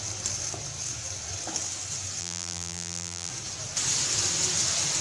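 Chopped onions frying in oil in a metal kadai: a steady sizzle that grows louder about three and a half seconds in.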